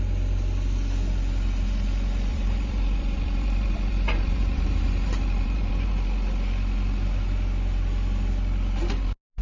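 SANY SY65 excavator's diesel engine running steadily under hydraulic load as the boom and rotary log grapple move, with a couple of faint clicks about four and five seconds in. The sound cuts out briefly just before the end.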